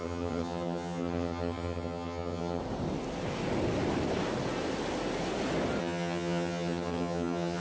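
Ocean surf breaking and washing around rocks: a steady rushing that swells and eases, louder about three and a half seconds in and again near the end.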